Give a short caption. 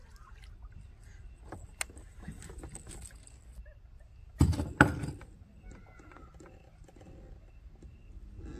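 Water and kayak handling sounds: short splashes, scrapes and knocks against the hull, coming in separate bursts.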